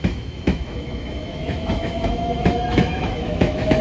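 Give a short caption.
Nagoya Municipal Subway N3000-series electric train pulling out and gathering speed: a whine from the traction motors rises slowly in pitch over wheels clacking on the rails. The clacks come faster and the sound grows louder as it goes.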